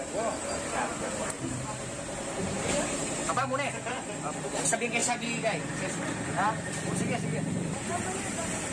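Men talking over a steady low hum of engines running in the background.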